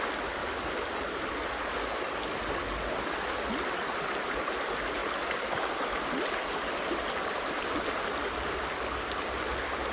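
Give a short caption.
Steady rushing babble of a shallow, stony stream running over riffles.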